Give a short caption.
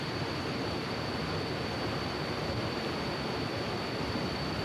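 River water rushing over rocks in fast-flowing rapids.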